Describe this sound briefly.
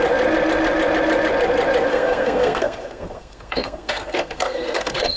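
Electric sewing machine stitching steadily at a small stitch length.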